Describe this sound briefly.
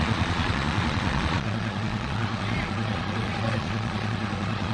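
Ambulance engine idling steadily, a continuous low hum, with voices in the background.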